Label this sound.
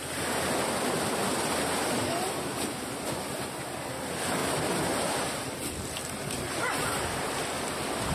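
wind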